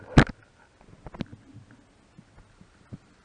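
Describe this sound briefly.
Underwater handling noise from a speargun-mounted camera and the diver's gear.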